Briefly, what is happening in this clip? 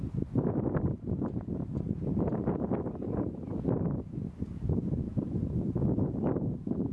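Wind buffeting the microphone: a gusting low rumble that swells and drops irregularly.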